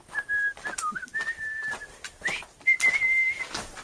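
A person whistling a tune: a few held notes with short slides between them, the last and highest held longest. Footsteps on the trail underneath.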